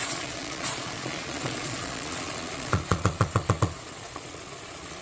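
Spinach stew cooking down in a pot as a wooden spoon stirs it, with a steady sizzle. About three seconds in there is a quick rattle of about eight low knocks, lasting just under a second.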